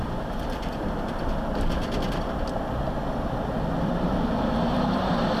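Steady road and engine noise inside a moving vehicle in city traffic, with a brief jolt about two seconds in.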